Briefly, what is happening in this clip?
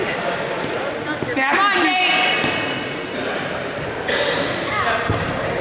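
Several voices shouting and calling out in an echoing gymnasium, with occasional thuds.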